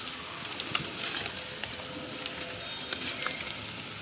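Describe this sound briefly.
Steady outdoor background noise with scattered sharp clicks and a few brief, faint high chirps.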